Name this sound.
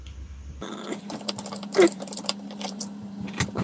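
pistol parts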